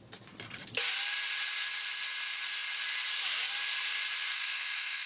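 Portable bandsaw running as it cuts a red G10 handle-liner sheet: a faint, steady hiss with a thin high whine, starting about half a second in.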